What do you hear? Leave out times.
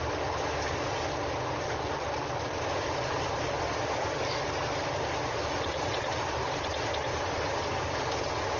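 Steady outdoor background hiss.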